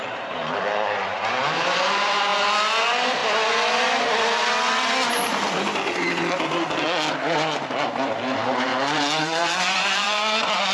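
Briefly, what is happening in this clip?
Citroën DS3 WRC rally car's 1.6-litre turbocharged four-cylinder engine revving hard, its pitch climbing in repeated rising sweeps that each drop back as it shifts up through the gears.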